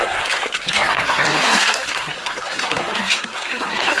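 Kayak paddle strokes: the blades dip and pull through calm water, with splashing and dripping off the blades every second or so.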